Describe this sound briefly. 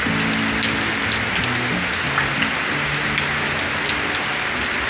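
Heavy rain falling on wet paved ground: a steady hiss with scattered sharp splashes of single drops. Faint low tones come and go underneath.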